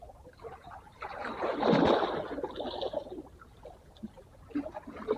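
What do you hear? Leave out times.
Close handling noise as a small grouper is shifted in the hands.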